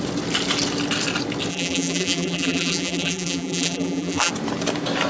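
Grated Parmesan being shaken from a plastic shaker onto spinach leaves in a pan: faint light rustling over a faint steady hum, then one sharp click about four seconds in as the shaker is handled.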